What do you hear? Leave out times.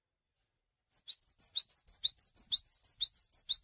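Cinereous tit (gelatik batu) singing.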